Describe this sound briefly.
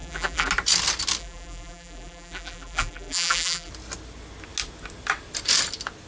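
Plastic SA-profile keycaps being pressed down onto Cherry MX Black switches of a mechanical keyboard, giving irregular clacks.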